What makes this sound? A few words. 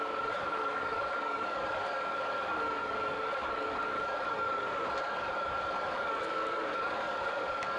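milling machine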